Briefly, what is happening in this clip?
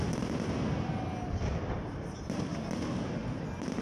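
Fireworks display: irregular sharp bangs of shells bursting, some in quick clusters, over the steady noise of a large crowd.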